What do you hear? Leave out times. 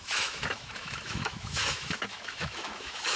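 Muddy water being bailed from a ditch with a plastic bucket.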